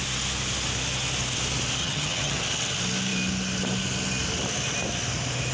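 Truck engine running with a steady low hum as a truck drives by, over a constant wash of road noise.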